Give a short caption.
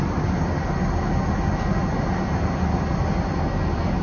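Steady cabin noise inside a Boeing 787-9 in flight.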